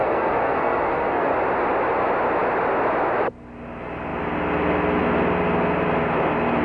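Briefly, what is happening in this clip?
Steady static hiss from an open radio or broadcast line.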